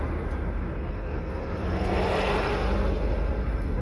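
Car engine and road noise heard from inside the cabin in slow traffic: a steady low rumble, with a broader swell of traffic noise about two seconds in.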